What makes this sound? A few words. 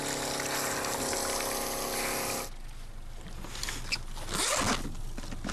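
electric fishing reel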